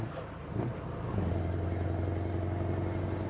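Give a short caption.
Scania 164L 580 V8 truck engine with open exhaust pipes, running steadily under way as heard from inside the cab.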